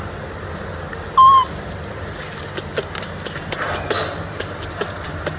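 A baby monkey gives one short high squeak about one and a half seconds in, then faint scattered clicks as it handles and mouths a plastic toy excavator.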